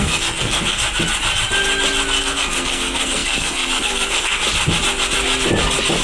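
Peeled raw cassava root being grated by hand on a stainless-steel box grater, a rasping scrape repeated in quick, even strokes.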